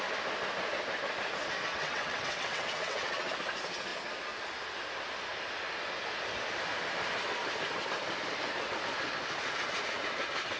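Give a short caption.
A Norfolk Southern freight train passing close by, loud and steady.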